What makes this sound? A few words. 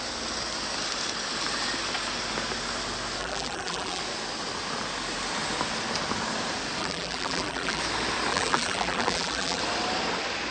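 vehicle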